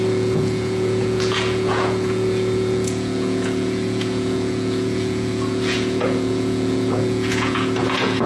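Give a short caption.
Light clicks and knocks of hands working on parts at the front of the car's engine bay, scattered through.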